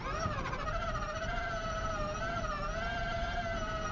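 Sierra Echo electric race car's drive motor and gear reduction whining steadily under power, the whine wavering slightly in pitch, over a low rumble of the car moving up a loose sandy track.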